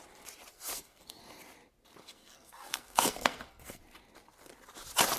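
Cardboard and foam packaging being pulled off a bicycle: rustling and crinkling broken by a few short scrapes and knocks, the loudest about three and five seconds in.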